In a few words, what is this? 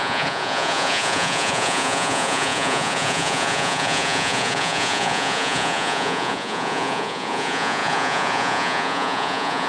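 vacuum cleaner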